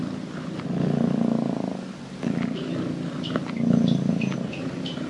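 Domestic cat purring faintly in about three swells, each roughly a second long, with a few small clicks.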